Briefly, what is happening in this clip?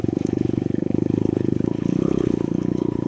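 Sinnis Blade trail motorcycle's engine running as it is ridden along a rough dirt lane.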